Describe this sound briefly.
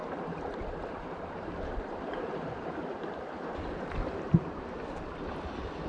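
Mountain river running: a steady rushing of water.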